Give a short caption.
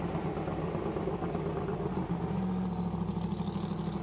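Race car engines running at low speed as the cars pull slowly through the paddock.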